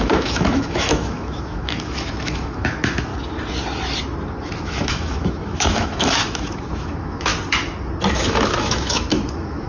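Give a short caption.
Hands handling plastic toy track pieces and packaging: irregular clicking and clattering with bits of rustle.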